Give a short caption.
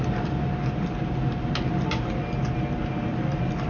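Sn3 narrow-gauge model freight train rolling past, its wheels clicking irregularly over rail joints and turnouts above a steady low rumble and a thin constant hum.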